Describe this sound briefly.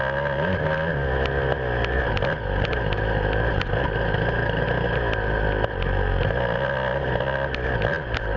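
Beta 300 RR two-stroke enduro motorcycle engine, heard close from the handlebars while riding a dirt track. Its pitch rises and drops again and again as the throttle opens and closes, with scattered clicks and knocks from the bike over the rough ground.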